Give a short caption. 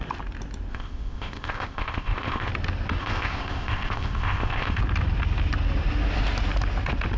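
Typing on a computer keyboard: an irregular run of keystroke clicks with short pauses, over a steady low background rumble.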